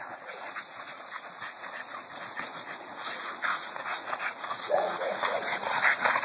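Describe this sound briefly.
Boston terriers playing with a beach ball, panting and whimpering, over scattered scuffling noises.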